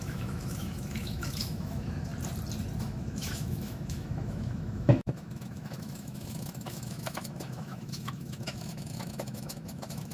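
Water trickling from a jug into a pan of beef rendang, then the sauce simmering with scattered small drips and pops as a wooden spoon stirs it. There is a sharp click about five seconds in, and a steady low hum drops away after it.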